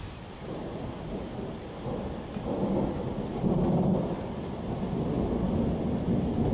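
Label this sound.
thunder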